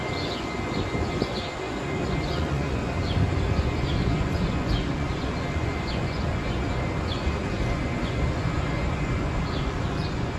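Steady low rumble of idling city buses at a bus station, with short high chirps repeating throughout.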